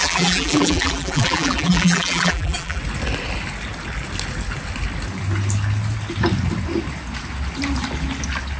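Water poured over hands rubbing dates in a metal basin, splashing into the water already there. The pour stops about two and a half seconds in, leaving quieter sloshing and soft clicks as the fruit is handled in the water.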